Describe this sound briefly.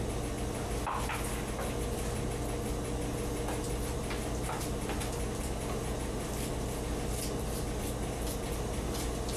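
Hands pressing and shaping raw ground-meat meatloaf mixture in a disposable aluminium foil pan: faint handling sounds with occasional short, sharp clicks from the foil pan, over a steady low hum.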